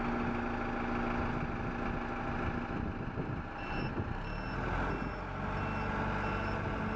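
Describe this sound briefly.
The 1999 SkyTrak 10054 telehandler's engine running as the machine drives and steers.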